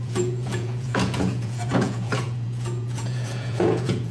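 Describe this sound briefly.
Paintbrush bristles and handle brushing and scraping dust off the circuit boards and metal chassis inside an opened Sony PVM CRT monitor.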